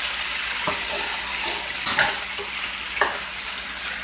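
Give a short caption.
Beef short ribs, onions and green pepper sizzling in a frying pan with a steady hiss, with a few sharp clicks and scrapes as they are stirred.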